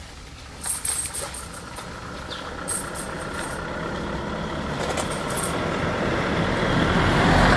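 A pickup truck drives up and passes close by. Its engine and tyre noise grow steadily louder through the second half and are loudest near the end.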